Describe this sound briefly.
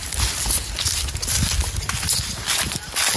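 Footsteps on grass strewn with dry fallen leaves: an uneven series of soft crunches over a low rumble on the microphone.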